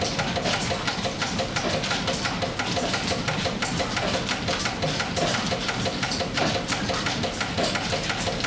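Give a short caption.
Small horizontal stationary steam engine running steadily under steam, driving a flat belt to the line shaft: a fast, even mechanical beat with a constant hiss.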